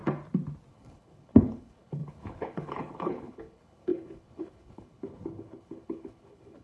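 Large plastic Listerine mouthwash bottle being handled and its cap twisted off: one sharp knock about a second in, then a run of small clicks as the cap turns.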